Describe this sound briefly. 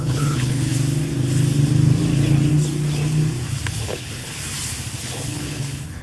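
Food sizzling in hot oil, a steady hiss.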